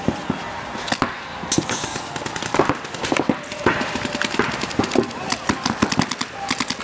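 Paintball markers firing: sharp pops, single shots and quick strings of several shots a second, loudest and fastest in the second half.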